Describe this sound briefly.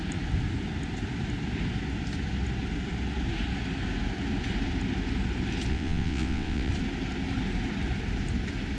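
Street ambience dominated by the steady rumble of passing road traffic, with a few short, sharp clicks scattered through it.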